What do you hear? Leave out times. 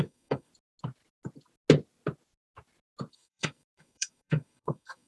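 Footsteps on a hard floor as feet step forward and back in a mambo step.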